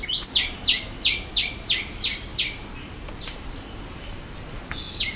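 A songbird calling a quick series of sharp, downward-sliding notes, about three a second, for a couple of seconds, then two more single notes.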